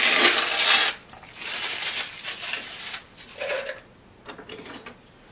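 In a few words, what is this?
plastic wrap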